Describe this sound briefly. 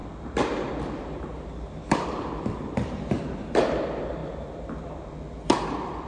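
Tennis ball being struck back and forth in a rally.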